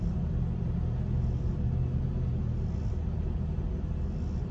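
Steady low rumble of a car idling, heard from inside the cabin.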